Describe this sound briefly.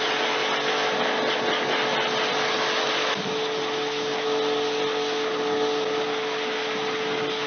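Pressure washer running steadily, its motor and pump humming under the hiss of the water jet rinsing the car's paintwork.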